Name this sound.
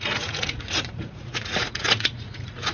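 masking tape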